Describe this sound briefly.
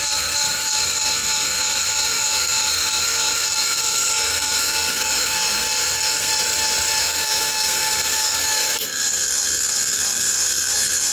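Electric linear actuator's geared DC motor running with a steady high whine as its rod extends and retracts.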